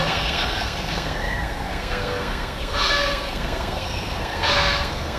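Flamingos honking faintly: about four short calls, each well under a second, spread through.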